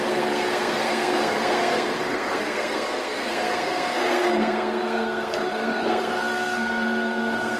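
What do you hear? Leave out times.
Rosa RTSC 1000 surface grinder running.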